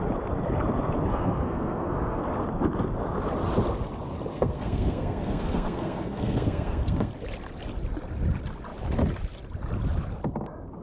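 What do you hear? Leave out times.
Wind rumbling on the microphone over water rushing and splashing around a kayak being paddled through choppy sea.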